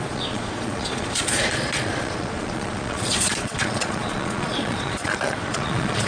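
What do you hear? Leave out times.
A hand-held trigger spray bottle giving a few short squirts, mixed with small wet licking clicks from a ferret drinking water at the nozzle.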